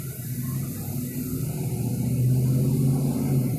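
A motor vehicle's engine running, a low steady hum that grows louder about halfway through.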